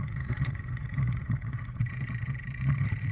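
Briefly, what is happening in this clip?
A steady low mechanical hum.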